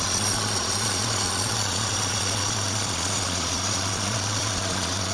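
1972 Farmall Cub's small four-cylinder flathead engine running steadily, still warming up after a cold start.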